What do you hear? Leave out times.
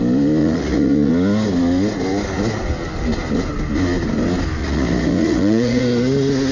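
Yamaha YZ250 two-stroke dirt bike engine revving up and down again and again as it is ridden hard around a motocross track, heard close up from the rider's position.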